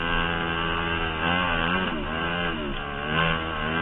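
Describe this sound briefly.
A 2002 Yamaha YZ250F's four-stroke single-cylinder engine being ridden.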